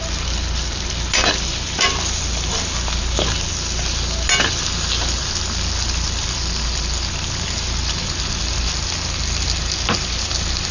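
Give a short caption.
Sliced hotdogs and meat frying in an aluminium wok, a steady sizzle, with sharp knocks of a cooking utensil against the pan now and then.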